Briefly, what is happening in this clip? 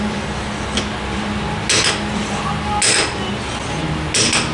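Hammer tapping on a cut-down steel socket clamped in a bench vise: about nine sharp metallic clinks at uneven intervals, each ringing briefly.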